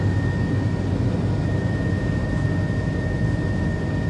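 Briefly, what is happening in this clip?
Helicopter engine and rotor noise heard from inside the cabin in flight: a loud, steady drone with a constant high-pitched whine over it.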